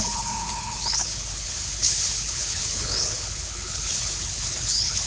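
A bird calling with short, high, rising chirps, repeated about once a second, over a steady low rumble.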